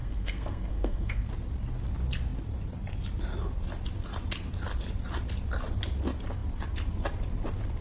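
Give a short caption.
Close-miked chewing of a mouthful of food: irregular wet mouth clicks and crunchy bites, over a steady low hum.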